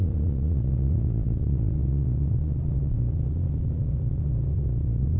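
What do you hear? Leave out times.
1998 Subaru Legacy's 2.2-litre flat-four, fitted with custom unequal-length headers and a straight-pipe resonator in place of the muffler, cruising at about 70 km/h. Its exhaust makes a steady, deep drone, heard from inside the cabin.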